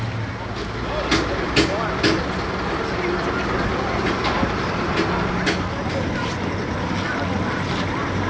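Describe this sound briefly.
Pit-area ambience at a banger race meeting: an engine idling steadily, indistinct voices in the background and wind on the microphone, with a few sharp knocks.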